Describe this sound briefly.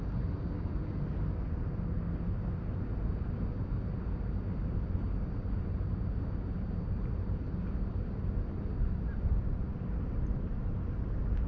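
Steady low outdoor rumble, even and unbroken, with a faint thin high tone.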